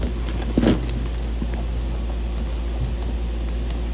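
Metal chain and charms on a handbag clinking as the bag and its strap are handled, with one louder short clatter just under a second in. A steady low hum runs underneath.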